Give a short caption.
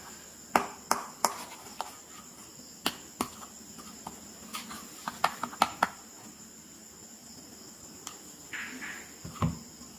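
Pink plastic toy camera handled, with a string of sharp plastic clicks and taps.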